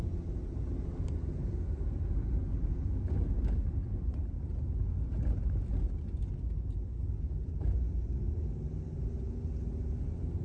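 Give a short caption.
A car being driven, heard from inside the cabin: a steady low engine and road rumble. The engine note rises and falls now and then with the car's speed.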